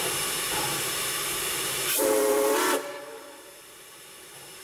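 Steam locomotive, Texas State Railroad #30 (a 1917 Baldwin 2-8-2), hissing steam steadily. About two seconds in comes one short blast of its steam whistle, under a second long. The hiss falls away as the whistle ends.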